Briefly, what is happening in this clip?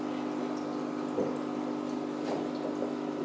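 Aquarium filter or pump running with a steady hum and water trickling, with a few faint clicks or drips.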